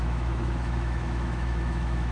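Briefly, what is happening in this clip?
Belarus MTZ 820 tractor's four-cylinder diesel engine running steadily under load while pulling a disc plough through a field, heard from the driver's seat.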